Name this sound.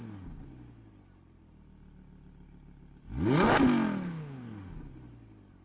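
car engine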